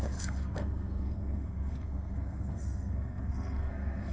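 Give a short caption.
Handling of an iPhone box and its cardboard and plastic packaging.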